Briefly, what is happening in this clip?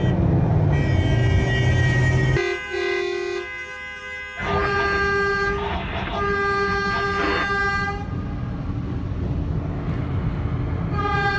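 Train horns from several different trains (a Metro-North commuter train, NJ Transit light rail, a New York City subway train) sounding in turn, each a short blast or two in its own pitch, sounded as a coordinated salute.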